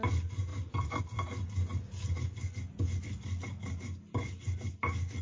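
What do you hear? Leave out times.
Stone pestle grinding bird's-eye chillies, garlic and salt on a flat stone mortar (ulekan on cobek) for sambal: a fast run of scraping, knocking strokes.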